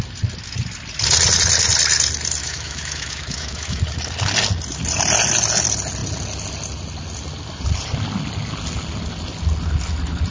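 Truck engines running with a low, steady rumble. Two loud bursts of rushing hiss come about one and a half and five and a half seconds in.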